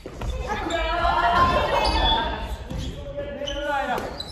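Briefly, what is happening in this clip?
Badminton rally in a large hall: a few sharp racket-on-shuttlecock hits with hall echo, among repeated short squeaks of sneakers on the wooden court.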